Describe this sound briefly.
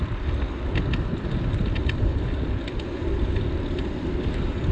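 Wind rumbling on the microphone of a moving bicycle.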